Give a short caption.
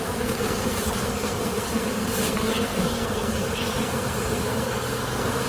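Honeybee swarm buzzing steadily around and into a nuc box as the bees move in through the entrance.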